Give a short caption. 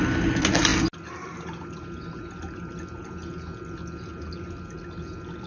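Water trickling and dripping in a small pond tub, with a few clicks.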